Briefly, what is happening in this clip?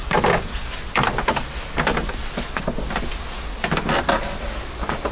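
A steady high-pitched chorus of insects, with footsteps knocking now and then.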